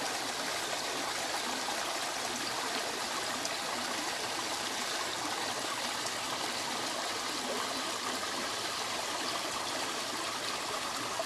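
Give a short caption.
Shallow, rocky stream running over stones and small drops, a steady, even rush of water.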